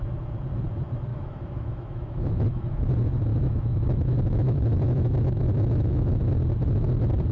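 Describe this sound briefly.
Low, gusting rumble of wind buffeting an outdoor camera microphone.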